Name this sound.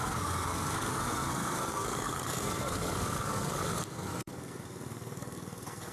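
engine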